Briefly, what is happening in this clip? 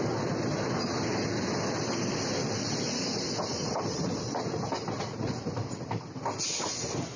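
Running noise of a moving Indian Railways passenger train heard from its coach door, with the rush of a freight train's open wagons passing close alongside and wheels clacking over rail joints.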